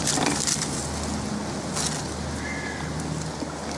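Leaves and stems rustling as a hand pushes through leafy undergrowth, a cluster of short crackles in the first second and one more about two seconds in, over a quiet outdoor background.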